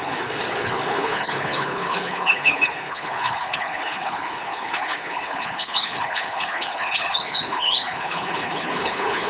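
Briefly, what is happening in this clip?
A young male kolibri ninja, a sunbird, singing energetically in its cage: rapid runs of short, high chirps and twittering notes, some sliding in pitch, with brief pauses between runs.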